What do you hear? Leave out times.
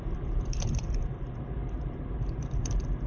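Steady road and engine rumble heard from inside a moving car, with scattered short rattles and knocks.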